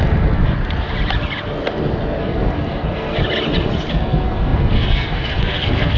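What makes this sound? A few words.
wind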